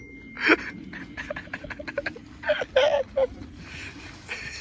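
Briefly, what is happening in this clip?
Strained gasps and wheezing breaths from a person squeezed inside a giant latex balloon.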